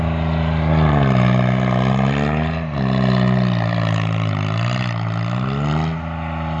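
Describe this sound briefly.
New Holland 3630 tractor's diesel engine revving hard and easing off again and again.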